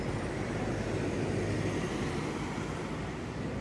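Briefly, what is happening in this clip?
A BYD electric city bus pulls away from a stop amid steady street traffic rumble.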